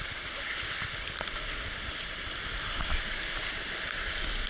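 Steady rush of flowing water, with low rumble on the microphone and a few short, sharp clicks and knocks.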